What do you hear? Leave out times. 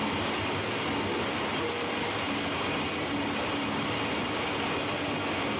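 Steady, even noise of food-processing machinery running, with a faint steady hum.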